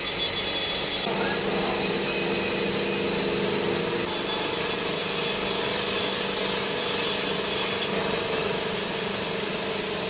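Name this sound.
band saw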